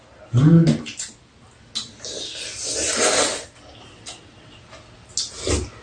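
People eating noodle soup: a long loud slurp about two seconds in, with a few light clicks of spoon and chopsticks against bowls and a brief vocal sound near the start.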